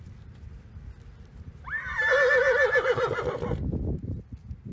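A horse whinnying once: a neigh that rises sharply at the start and then quavers for nearly two seconds. A few low thuds follow near the end.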